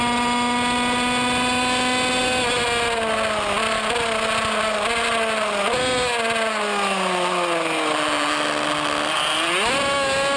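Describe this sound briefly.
High-revving 50cc two-stroke racing engine of a Kreidler Van Veen, heard on board.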